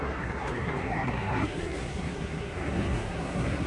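Steady low outdoor background rumble with faint voices talking in the background during the first half.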